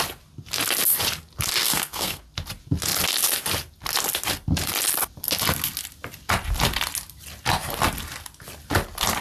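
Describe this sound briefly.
Slime being squeezed and pressed by hand, making repeated crackling, crinkly squishes.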